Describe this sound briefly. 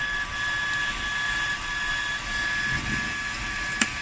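A steady high-pitched electrical whine that breaks off briefly at an even beat, over a faint hiss.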